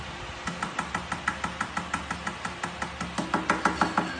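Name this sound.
glass tabletop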